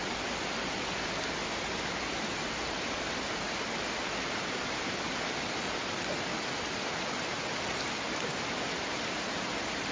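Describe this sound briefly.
Water pouring over a low concrete weir and rushing through the shallows around it: a steady, even rushing.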